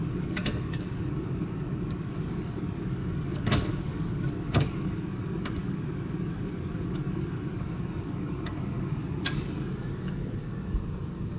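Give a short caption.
A steady low rumble, with scattered short clicks and knocks of engine parts and hand tools being handled.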